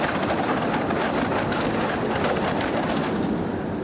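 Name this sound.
underwater explosion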